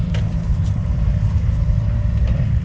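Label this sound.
engine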